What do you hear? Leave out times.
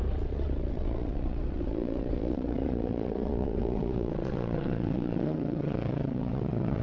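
A motor vehicle's engine running on the road, with a steady low rumble.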